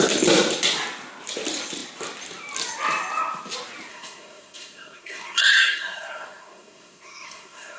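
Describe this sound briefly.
A dog at play on a hardwood floor.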